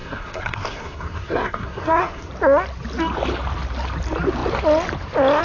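Paddle strokes and water splashing around an inflatable paddleboard over a steady low rumble. About six short pitched cries break in, each dipping and then rising in pitch, the loudest a little after two seconds in and near the end.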